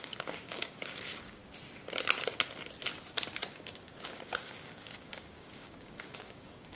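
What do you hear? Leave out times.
Paper crinkling and rustling as hands fold and pinch a partly folded origami dolphin, in irregular bursts of crackles with short pauses between.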